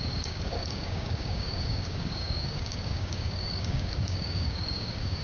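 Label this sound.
cricket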